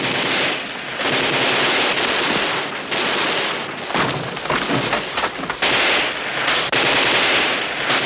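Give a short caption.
Sustained machine-gun and small-arms fire in dense, rapid volleys.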